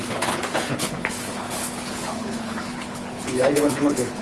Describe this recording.
Eisenbahnmuseum Strasshof : Buffet in historical railway wagon